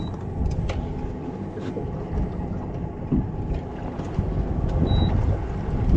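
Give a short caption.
Uneven low rumble aboard a small open fishing boat at sea.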